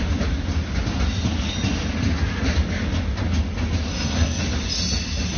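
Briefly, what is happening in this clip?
Freight train wagons rolling past, a steady low rumble with wheels clattering over rail joints.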